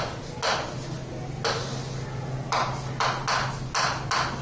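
Chalk writing on a chalkboard: about eight short, sharp scratching strokes at an uneven pace, coming closer together after about two and a half seconds as the letters of a word are written.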